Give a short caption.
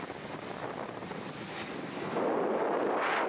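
Wind buffeting the microphone of a camera held by a passenger on a moving motorbike.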